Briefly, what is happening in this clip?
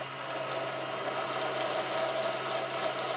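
Stick blender running steadily in a plastic jug of soap mixture.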